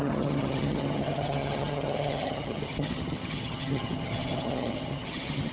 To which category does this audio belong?
Sound effects > Other